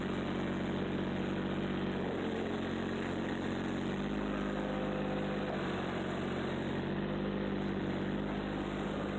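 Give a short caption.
Heavy diesel engines running loudly and steadily: a truck idling by its vertical exhaust stack while an excavator loads debris alongside. The engine note shifts a little now and then.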